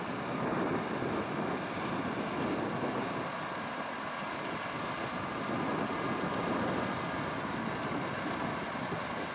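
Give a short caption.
Case IH Puma 240 CVX tractor's six-cylinder diesel engine working steadily under load as it pulls a seven-furrow reversible plough.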